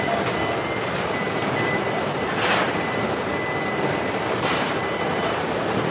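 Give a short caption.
Steady machinery noise from a robotic car-body assembly line, with a faint steady high whine.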